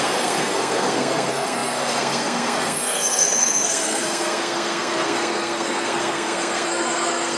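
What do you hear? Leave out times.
Hong Kong double-decker tram running along street track, heard from on board: a steady rumble and rattle of wheels on rails.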